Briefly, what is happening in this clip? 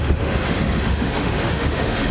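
Freight train tank cars rolling past at close range: a steady rumble and clatter of steel wheels on rail.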